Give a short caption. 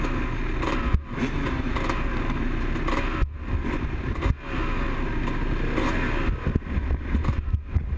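Several motocross dirt bike engines idling and being revved on the starting line, the nearest one loudest, with rising and falling revs from time to time.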